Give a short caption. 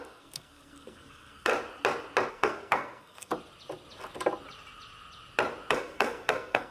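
Wooden mallet striking a wood chisel to cut a mortise in a timber board.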